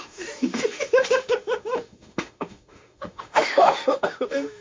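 A man laughing and coughing: a quick run of rhythmic laughs about a second in, then a louder, rough coughing burst after about three and a half seconds.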